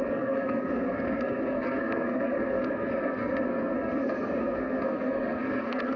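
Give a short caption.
Steady, even rushing noise picked up by a camera on a moving bicycle: wind and road noise while riding at around 20 km/h, with a constant hum-like drone underneath.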